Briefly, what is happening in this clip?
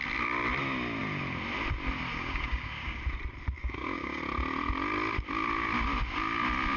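Motocross bike engine heard from an onboard camera at race pace. It revs up and drops again over and over as the rider works the throttle through the track, with several brief cut-offs where the throttle is chopped.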